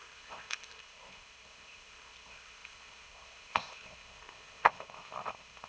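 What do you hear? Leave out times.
A kayak on a river: water splashing around the paddles and hull over a low rumble, with a few sharp knocks.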